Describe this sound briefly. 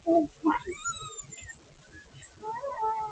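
Cat meowing.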